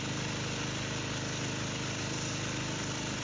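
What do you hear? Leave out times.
Pressure washer running steadily with a continuous drone, its high-pressure spray rinsing snow foam off a car's paint and wheel.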